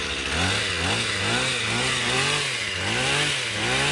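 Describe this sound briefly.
Tanaka CG24 two-stroke brush cutter being test-run: after a few clicks and knocks.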